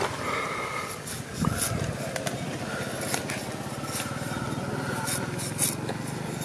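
A small knife scraping and nicking the skin off garlic cloves held in the fingers: soft scrapes and light clicks, a few sharper ones, over a steady low background hum.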